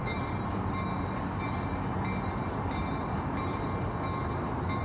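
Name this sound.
locomotive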